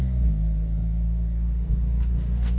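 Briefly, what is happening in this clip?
Porsche GT4's flat-six engine heard from inside the car, a low rumble whose pitch shifts with the throttle.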